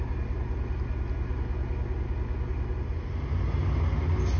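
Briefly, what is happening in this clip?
Class 68 diesel-electric locomotive's V16 diesel engine running with a heavy, steady low rumble as the locomotive rolls slowly past.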